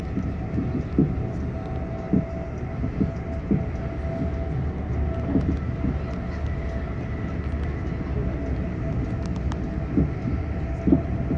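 Cabin noise of a Class 350 Desiro electric multiple unit running at speed: a steady low rumble of wheels on rail with a faint steady tone above it. Scattered short knocks come through, more often near the end.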